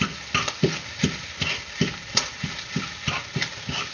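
Egg and chorizo sizzling in a frying pan while a utensil stirs and scrapes through it, about three strokes a second over a steady hiss.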